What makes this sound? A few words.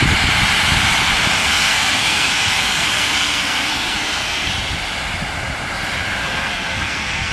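train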